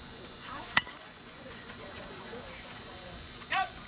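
A softball bat striking a pitched ball about a second in: one sharp crack, the loudest sound here. A player gives a short shout near the end.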